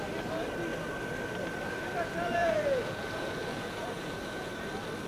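Steady hiss of an old broadcast soundtrack with a constant high-pitched tone running through it, and a faint distant voice calling out once, falling in pitch, about two seconds in.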